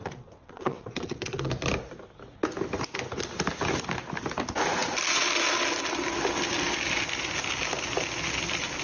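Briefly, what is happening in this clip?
Cat-food bags crinkling.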